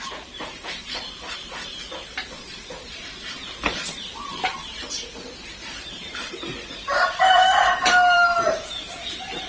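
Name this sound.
rooster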